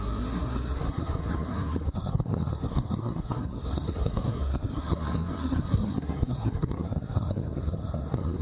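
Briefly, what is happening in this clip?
BMW R1200GS flat-twin engine running at moderate road speed, mostly covered by steady wind noise on the bike-mounted camera's microphone.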